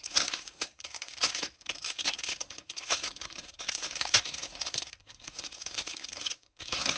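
Plastic packaging crinkling and crackling as a diamond painting kit and its canvas are handled, in irregular rustles with brief pauses.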